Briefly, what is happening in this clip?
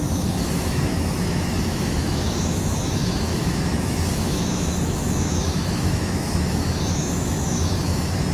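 Automotive paint spray gun hissing as it lays on basecoat, over the steady low hum of the spray booth's ventilation.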